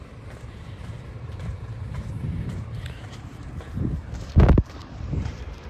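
Steady low outdoor rumble on a handheld phone's microphone, with a single loud, brief thump about four and a half seconds in.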